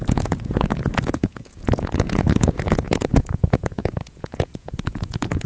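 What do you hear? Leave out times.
Two soft makeup brushes squishing and rubbing foam on top of a microphone wrapped in plastic film, right against the mic: dense, irregular, mostly low crackling squelches with crinkles from the film.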